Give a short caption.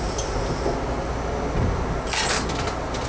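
Randen (Keifuku) tram running on its rails.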